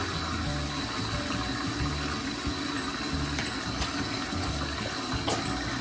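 Bathroom tap running a thin stream into a sink, a steady splashing hiss.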